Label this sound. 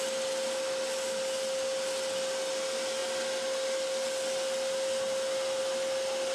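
drill, vacuum cleaner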